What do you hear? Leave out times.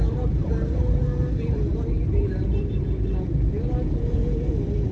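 An emergency-vehicle siren on a fast yelp.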